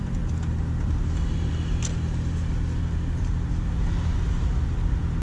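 Truck engine and road noise heard from inside the cab while driving at a steady speed: an even, low engine hum.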